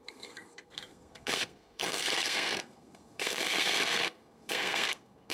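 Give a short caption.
Stick-welding arc from a 2.6 mm electrode on 36 volts of series-wired 12 V car batteries. A few light scratches as the rod is struck.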